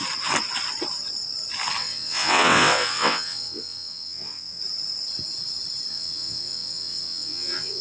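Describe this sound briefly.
Steady high-pitched chorus of night insects, with intermittent rustles and knocks of nylon tent fabric and poles being handled as a dome tent is pitched.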